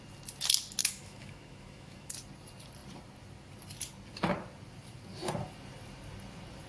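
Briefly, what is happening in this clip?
Scattered knocks and handling noises as raw prawns are peeled on a plastic cutting board by a steel sink.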